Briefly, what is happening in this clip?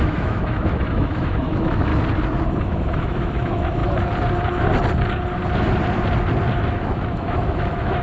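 Wind buffeting the microphone of an action camera carried on a moving mountain bike, a steady rush.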